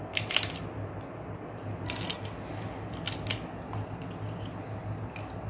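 Indian ringneck parakeet cracking and nibbling a peanut with its beak: sharp crunching clicks in three short clusters, about half a second in, around two seconds and around three and a half seconds, with fainter nibbles after.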